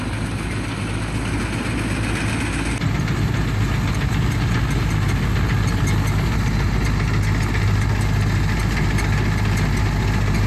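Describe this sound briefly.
Tractor-mounted Gahir Nippy45 mini combine harvester running as it cuts paddy: a steady engine drone with a strong low hum.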